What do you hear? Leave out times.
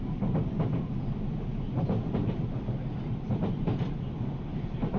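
Enshu Railway 1000 series electric train running, heard from inside the car at the gangway: a continuous low rumble with irregular clacks of the wheels over rail joints.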